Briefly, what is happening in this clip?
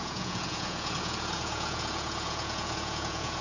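Diesel engine of a crawler tiller converted from a Kubota DC95 combine harvester, idling steadily.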